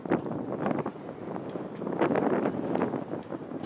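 Wind buffeting the camera microphone in irregular gusts.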